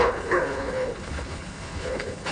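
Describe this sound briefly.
A dog barking several times in short, separate barks.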